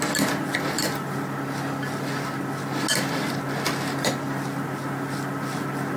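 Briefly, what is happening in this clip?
Hands tossing a shredded Chinese cabbage salad in a glass bowl.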